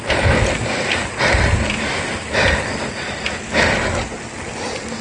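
A cyclist panting, about one breath a second, catching his breath after a steep uphill climb.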